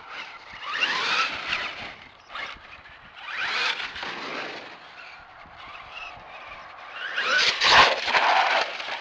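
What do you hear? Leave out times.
Traxxas E-Maxx RC truck's brushless motor whining in three throttle bursts that rise and fall in pitch, with tyre noise on the wet road.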